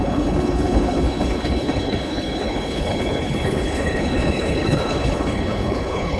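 Train running on rails with a steady rolling noise; from about two and a half seconds in, its wheels squeal in thin high tones.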